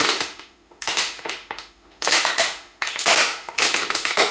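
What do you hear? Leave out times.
Thin plastic water bottle crackling and crinkling in repeated short bursts as it is gripped and drunk from.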